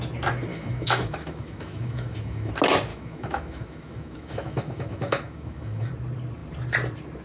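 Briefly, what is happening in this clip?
Mahjong tiles clacking on the table as players draw and discard.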